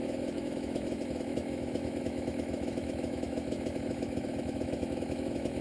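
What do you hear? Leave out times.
Off-road dirt bike engines running at low speed on a steep rocky climb.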